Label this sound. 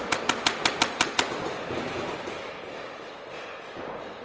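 paintball marker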